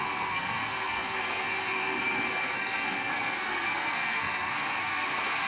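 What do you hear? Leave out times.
Boeing 767-300's Rolls-Royce RB211 turbofans running at low taxi power: a steady jet rush with high whining tones.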